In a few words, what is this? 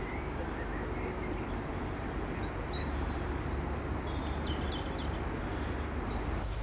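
outdoor ambience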